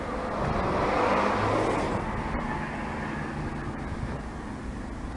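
Outdoor traffic noise: a road vehicle passing, its tyre and engine noise swelling and fading about one and a half seconds in, over a steady low engine hum.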